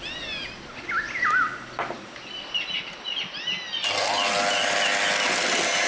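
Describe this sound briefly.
A few short high chirps and light clicks.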